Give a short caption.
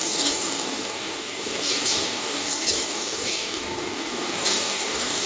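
Automatic band saw log-cutting machine for maxi toilet paper rolls running: a steady mechanical hum and hiss with a sawing, rubbing sound as rolls feed through.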